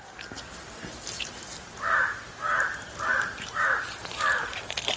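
A crow cawing five times in a row, about two caws a second.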